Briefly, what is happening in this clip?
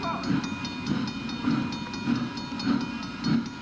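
Norfolk & Western 1218, a Class A 2-6-6-4 articulated steam locomotive, working toward the camera with a steady rhythmic exhaust beat.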